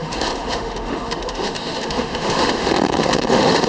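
Vehicle running over a rough road, with engine and road noise and a dense clatter of small knocks and rattles. It grows louder from about two and a half seconds in.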